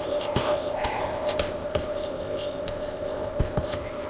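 Chalk writing on a chalkboard: a scatter of short, scratchy strokes and taps as letters are written.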